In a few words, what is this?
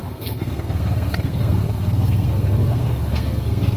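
eating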